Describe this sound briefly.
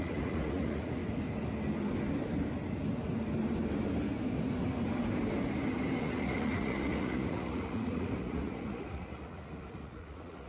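Koleje Mazowieckie electric multiple unit running past along the platform.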